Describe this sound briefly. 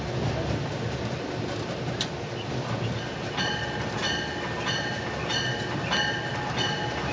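Steady rumble inside the cab of an EMD F7 diesel locomotive, with its 16-cylinder 567 two-stroke engine, rolling slowly.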